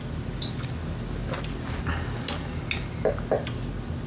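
Two people sipping wine from glasses, with faint slurping and mouth sounds over a quiet room hum. A few small clicks and smacks come in the second half.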